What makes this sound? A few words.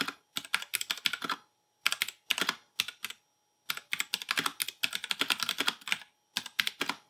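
mechanical keyboard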